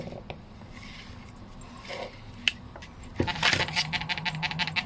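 Paper being handled at close range: faint rustles and taps, then, about three and a half seconds in, a quick run of crinkly clicks lasting under two seconds as a painted paper strip is picked up and bent.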